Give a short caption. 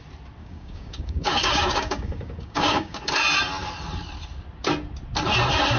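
Ford Cortina Mk4's 2.3 V6 being cranked over by its starter motor in several bursts.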